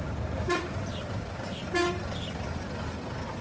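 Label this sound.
vehicle horn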